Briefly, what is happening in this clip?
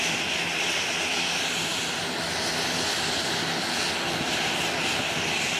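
Beech B100 King Air's twin Garrett TPE331 turboprop engines running steadily, propellers turning: a constant high turbine whine over a lower propeller drone.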